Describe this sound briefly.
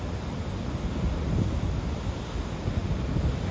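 Waterfall pouring into a rocky gorge: a steady rushing roar of falling water, with wind buffeting the microphone.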